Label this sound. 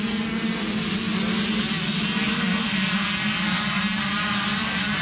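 dirt bike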